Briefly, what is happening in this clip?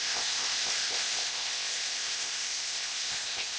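Chopped red capsicum frying in butter in a frying pan, giving a steady sizzling hiss.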